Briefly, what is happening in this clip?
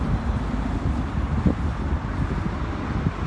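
Wind buffeting the microphone in uneven gusts over a steady wash of road traffic noise.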